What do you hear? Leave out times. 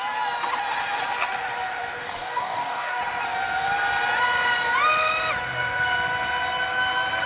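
High-pitched whine of brushless electric RC racing boats running at speed, several steady tones at once.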